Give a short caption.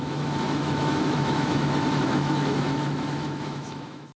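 Steady cabin noise of a Boeing 757-200 on approach: jet engine and airflow noise heard from inside the cabin.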